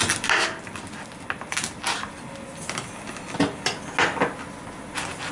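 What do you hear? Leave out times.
Knife crunching through the crisp toasted crust of a pressed sandwich and knocking on the wooden cutting board, in scattered crackles and clicks.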